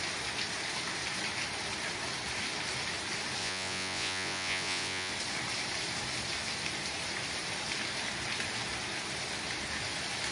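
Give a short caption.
Heavy rain falling, a dense steady hiss.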